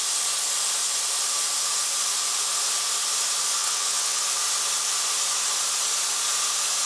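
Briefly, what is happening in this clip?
Mori Seiki NVX5080 vertical machining center profile milling a metal block with an end mill, with a loud steady hiss over the running machine.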